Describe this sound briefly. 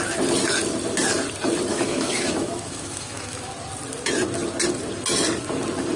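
Metal spatula scraping and clacking against a wok as sliced sausages are stirred, over a steady sizzle of frying in oil and seasoning paste.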